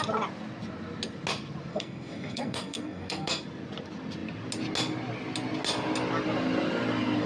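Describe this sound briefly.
Wrench clinking against a motorcycle clutch as it works the clutch centre nut.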